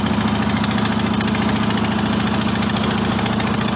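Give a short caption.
Wooden fishing boat's engine running steadily while the boat is under way, a constant low drone.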